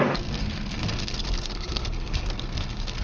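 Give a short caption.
Heavy rain.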